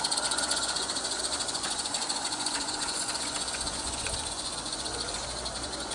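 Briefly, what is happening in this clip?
Roundhouse live steam garden-railway locomotive running past, its exhaust chuffing quickly and evenly over a steam hiss.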